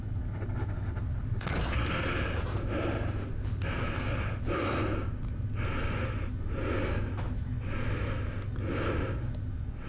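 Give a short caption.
A man breathing hard.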